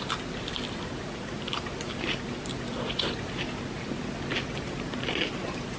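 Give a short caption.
Close-up chewing of a bite of homemade cherry and apple cream cheese danish, with soft wet mouth sounds. A sharp click.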